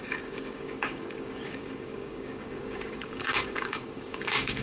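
Light clicks and taps of plastic model-kit parts being handled and pressed together in latex-gloved hands: a single click about a second in, a quick cluster of clicks a little past the middle and a few more near the end, over a faint steady hum.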